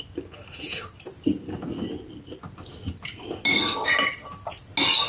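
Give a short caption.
Eating at the table: chewing, with a metal spoon and fork clinking and scraping against a ceramic bowl of noodles in scattered short clicks.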